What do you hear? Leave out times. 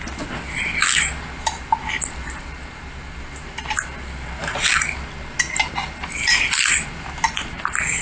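Baby sulcata tortoises biting and crunching dry green food pellets: irregular sharp crunches and clicks, in clusters of several at a time.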